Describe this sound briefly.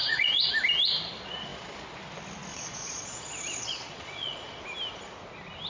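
Songbird singing.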